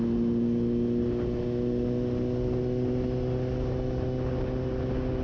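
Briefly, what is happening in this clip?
Honda CBR600RR inline-four sport bike engine running at a steady cruising speed, heard from the rider's seat.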